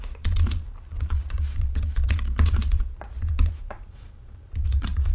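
Typing on a computer keyboard: a fast run of keystrokes, with a brief pause a little before the end.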